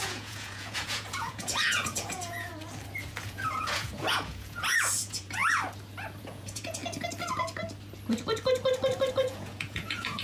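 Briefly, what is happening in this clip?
Smooth Brussels Griffon puppies playing, giving short high-pitched yips and squeals.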